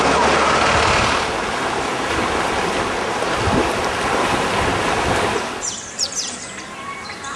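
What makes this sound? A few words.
river, birds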